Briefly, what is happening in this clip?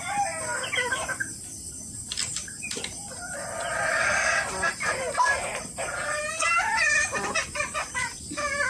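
Kelso gamefowl roosters crowing and hens clucking.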